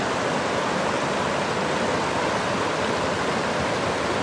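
Shallow river rushing steadily over a stony bed in small rapids.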